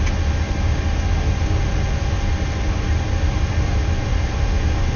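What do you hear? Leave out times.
Steady low rumble and hum inside a Boeing 737-800 cockpit while engine number two is being started.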